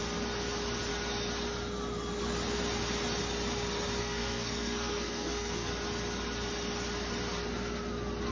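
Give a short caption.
Bandsaw running and cutting through an inch-and-a-half-thick ash board: a steady motor hum under a whine from the blade that drops in pitch several times.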